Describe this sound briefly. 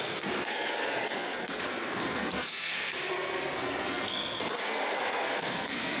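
Squash rally: repeated sharp racket hits and the ball smacking the court walls and floor, with short high shoe squeaks on the court floor, over a steady background of voices.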